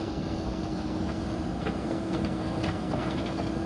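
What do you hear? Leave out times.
JCB 3DX backhoe loader's diesel engine running steadily under working load as the backhoe digs, its pitch dipping slightly now and then.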